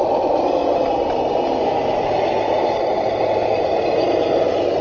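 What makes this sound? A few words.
RC truck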